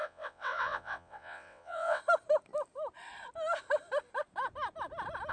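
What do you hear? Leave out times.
A woman's deliberate laughter-yoga laughter: long runs of rapid ha-ha pulses with gasping breaths between the runs.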